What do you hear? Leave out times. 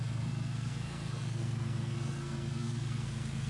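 Scag Tiger Cat II zero-turn mower running steadily while it cuts thick grass.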